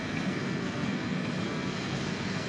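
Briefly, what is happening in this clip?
Freight train of tank wagons rolling past.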